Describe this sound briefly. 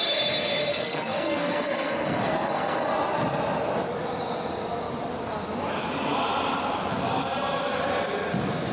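Basketball game in a large echoing gym: a ball bouncing on the wooden court, sneakers squeaking, and players' shouts and voices throughout.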